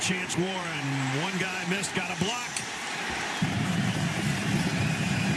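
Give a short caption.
Football game broadcast playing quietly: a commentator talking.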